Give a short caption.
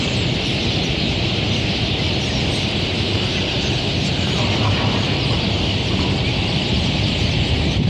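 Dense, steady chattering of a huge flock of starlings swirling overhead in a murmuration.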